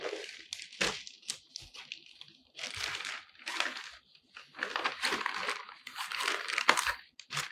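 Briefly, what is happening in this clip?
A padded fabric carrying bag being unzipped and its flap folded back: repeated short rasps of the zipper and rustling, crinkling fabric.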